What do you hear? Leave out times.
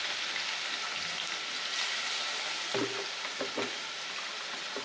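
Wet collard greens sizzling in hot oil in a pot as they are spooned in and stirred: a steady hiss that slowly dies down, with a few knocks of the spoon against the pot.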